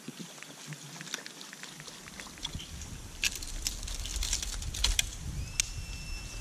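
Clicks and knocks of fishing gear being handled in a kayak while a lure is worked, over a low rumble that starts about two seconds in. A short, steady high tone comes in near the end.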